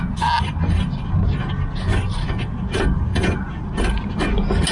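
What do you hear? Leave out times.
Irregular metallic clicks and clinks from hand-tool work on a car's brake caliper bolts.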